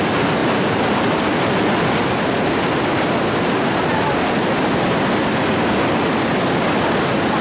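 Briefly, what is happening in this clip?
Steady rushing of the glacial meltwater river through the rock gorge.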